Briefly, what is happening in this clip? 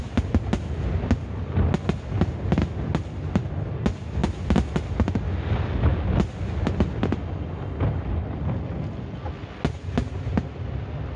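Aerial fireworks display going off in a continuous barrage.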